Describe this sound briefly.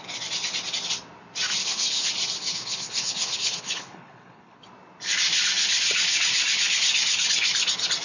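Sandpaper rubbed by hand over the rusty steel rails of a bicycle saddle to take off surface rust.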